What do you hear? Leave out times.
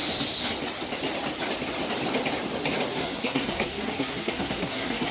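Freight train of car-carrier wagons behind electric locomotive E.483 302 passing at speed.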